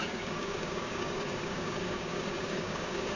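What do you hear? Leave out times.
Kitchen tap water running for a long steady stretch, with a few light clinks along the way.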